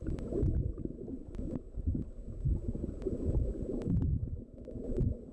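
Muffled underwater sound picked up by a camera held below the surface: irregular low rumbles and thumps of moving water against the housing, with a few sharp clicks.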